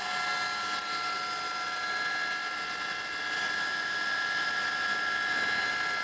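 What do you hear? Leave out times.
Aérospatiale Gazelle helicopter in cruise flight, heard from inside the cabin: the turbine and rotors run steadily, a constant noise with several high, steady whining tones over it, unchanged in level throughout.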